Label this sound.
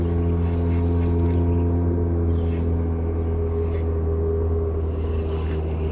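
engine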